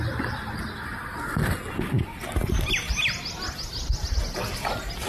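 Small birds chirping, with two short falling chirps and a quick run of high chattering notes around the middle, over a few scattered dull thumps, the loudest about one and a half seconds in.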